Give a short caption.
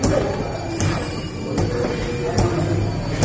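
Manual knapsack sprayer being hand-pumped.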